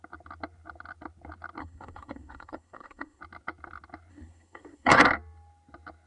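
Quick rustling and clicking footsteps through leaf litter and undergrowth, with gear rattling as the walker moves. About four and a half seconds in there is one loud sharp crack, the loudest sound, followed by a brief ringing tone.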